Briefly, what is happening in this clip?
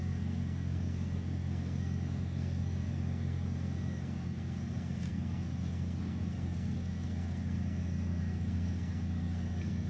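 Steady low mechanical drone of a motor running, holding one even pitch throughout, with a few faint short handling noises on top.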